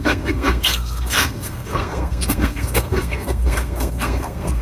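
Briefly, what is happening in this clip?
Close-miked chewing of a soft, moist food, with wet lip smacks and mouth clicks scattered throughout. A steady low hum runs underneath.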